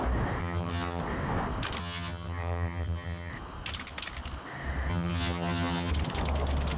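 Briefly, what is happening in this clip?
Aerosol primer can being shaken, its mixing ball rattling in bursts of rapid clicks, with wind rumbling on the microphone.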